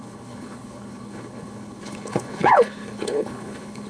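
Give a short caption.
Newborn boxer puppies crying in high-pitched squeals.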